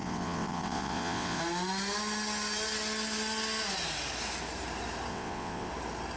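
Two-stroke chainsaw running at high revs as it cuts into a large cottonwood trunk. The engine note sags under load about half a second in, climbs back and holds, then falls away and fades about three and a half seconds in. A steady rushing noise carries on until just before the end.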